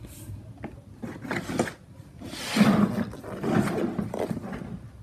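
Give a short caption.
Cardboard packaging and a hard plastic tool case being handled: two stretches of scraping and rustling.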